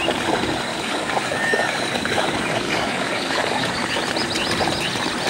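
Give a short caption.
Many short bird chirps and calls over a steady outdoor hiss, with a thin high tone held underneath.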